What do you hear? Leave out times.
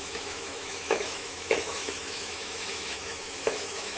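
Marinated mutton frying and sizzling in oil and onion masala in a kadai, stirred with a wooden spatula that knocks and scrapes against the pan at irregular moments. This is the kosha stage, with the meat being fried down in the spices.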